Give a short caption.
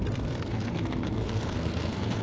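Inside a moving car's cabin in a downpour: a steady low rumble of engine and tyres on a wet road, with rain striking the car as a dense run of quick ticks.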